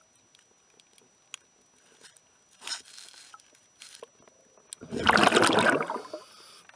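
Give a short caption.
Water bubbling and sloshing around the camera in irregular bursts.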